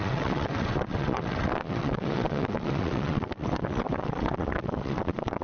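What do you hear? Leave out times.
Motorbike engine running while riding through city traffic, with wind buffeting the microphone.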